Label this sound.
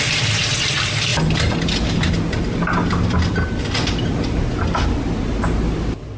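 kitchen sounds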